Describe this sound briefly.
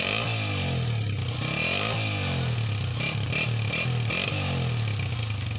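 Honda CG 125 single-cylinder four-stroke engine running, heard at the exhaust, revved again and again so its pitch rises and falls in repeated throttle blips.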